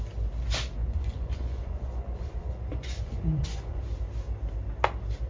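Hands handling small objects: a few brief rustles and one sharp click about four and a half seconds in, over a low steady hum.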